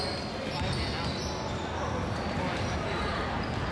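A basketball bouncing on a hardwood gym floor, with a couple of sharp thumps about a second in, over voices echoing in the hall.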